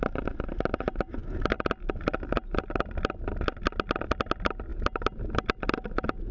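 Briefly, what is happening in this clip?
Boeing 737 touching down and rolling out on the runway, heard from the cockpit. A steady rumble of engine and airflow noise runs throughout.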